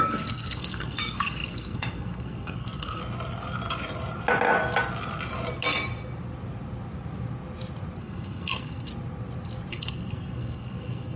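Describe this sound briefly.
A metal ladle stirring a liquid sauce in a stainless steel bowl, sloshing and clinking sharply against the bowl a few times, over a steady low hum.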